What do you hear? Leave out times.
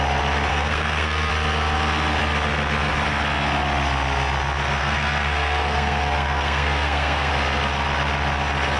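Paramotor engine and propeller running steadily in flight, its pitch wavering slightly now and then.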